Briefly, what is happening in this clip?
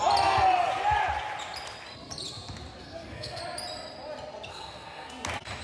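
Basketball game sound echoing in a sports hall.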